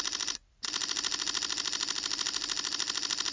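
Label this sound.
camera shutter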